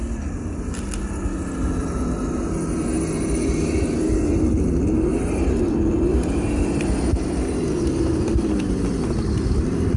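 Electric motor and gearbox of a radio-controlled rock crawler whining, the pitch rising and falling as the throttle is worked, with a few sharp knocks near the end.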